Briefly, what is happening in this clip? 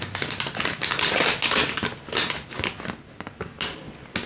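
Surprise-egg packaging being handled and opened: plastic and foil wrappers crinkling.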